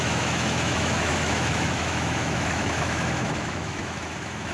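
McCormick Super W6 Standard tractor's four-cylinder engine idling steadily.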